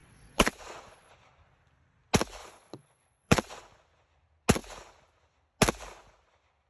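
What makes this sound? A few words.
gunshot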